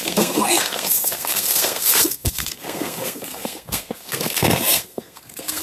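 Irregular rustling and crinkling with scattered knocks, fading toward the end.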